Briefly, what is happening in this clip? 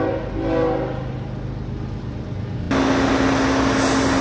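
Indian Railways electric locomotive horns over the noise of a passing freight train. Two chord-like horn blasts come early.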